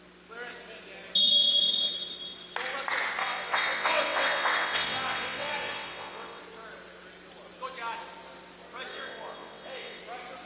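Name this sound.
whistle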